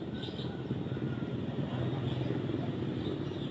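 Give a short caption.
Steady outdoor background rumble.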